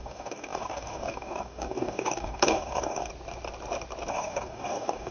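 Gift wrapping paper rustling and crinkling as a present is unwrapped carefully to save the paper, with one sharp snap about two and a half seconds in.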